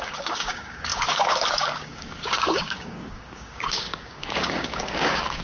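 A hooked redbreast sunfish splashing at the surface of a shallow creek as it is played in to the bank, in irregular bursts of sloshing water, with one sharp click about four seconds in.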